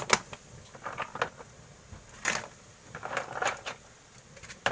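Clam shells being dropped by hand from a basin into a pan of boiling water: a string of short, sharp clacks of shell on shell and on the pan, irregularly spaced, about eight or nine in all.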